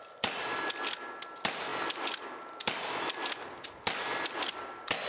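12-gauge Armscor M5 pump-action shotgun firing 2¾-inch nine-pellet buckshot in rapid succession: five shots a little over a second apart, each ringing out afterward, with the clack of the pump being worked between shots.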